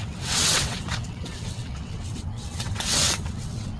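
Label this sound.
air mattress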